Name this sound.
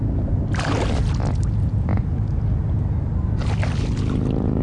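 fish splash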